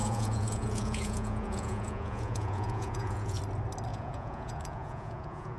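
Climbing carabiners and trad gear on the harness clinking and jangling as they are handled, in a string of small, irregular metallic clicks over a steady low rumble.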